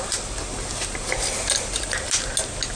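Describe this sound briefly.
A few sharp light clicks and handling noise as the DJI X5 Osmo adapter is clipped onto the Osmo handle and its restraining bar is fitted.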